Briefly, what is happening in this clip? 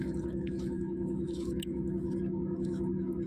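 Gray langurs chewing and crunching cabbage leaves, with short crisp clicks. Under them runs a steady low hum.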